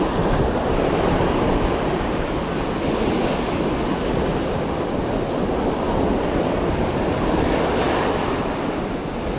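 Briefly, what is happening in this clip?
Surf breaking on a sandy beach in strong wind.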